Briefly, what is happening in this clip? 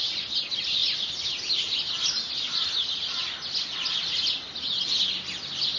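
Small songbirds chirping together: a dense, continuous chatter of short, high, quickly falling notes.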